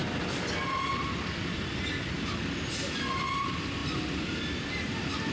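Steady outdoor traffic rumble from a residential street, with short higher tones and brief hissy surges recurring every couple of seconds.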